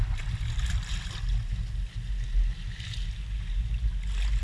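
Shallow seawater sloshing around seaweed-covered rocks under a steady low rumble, with a few brief splashes from wading.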